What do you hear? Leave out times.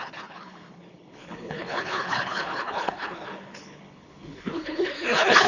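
Audience laughter, a laugh track.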